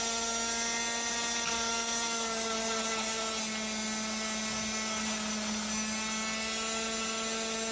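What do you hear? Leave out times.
Berman spindle milkshake mixer running with a steady motor whine, blending vanilla ice cream and milk in a stainless steel cup.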